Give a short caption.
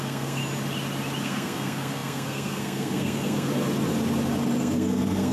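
Car engine idling, a steady low hum heard inside the cabin.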